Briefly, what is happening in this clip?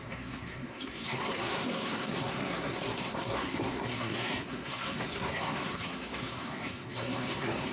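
Jollof rice boiling in a covered pot under a glass lid.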